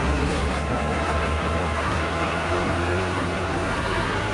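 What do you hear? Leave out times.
Diesel engine of a DAF CF truck pulling a loaded trailer at low speed, a steady low rumble over general road traffic noise.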